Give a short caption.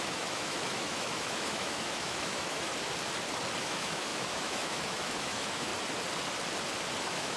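Fast mountain river rushing past, a steady, even noise of flowing water with no let-up.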